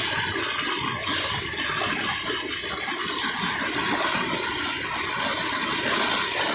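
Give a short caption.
River floodwater rushing steadily across a submerged road and spilling over its edge, the river overflowing its banks in flood.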